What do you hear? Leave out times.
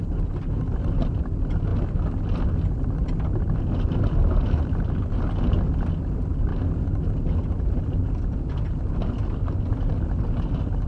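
A vehicle driving on a dirt road, heard from inside the cabin: steady low road and tyre rumble, with a few sharper knocks along the way.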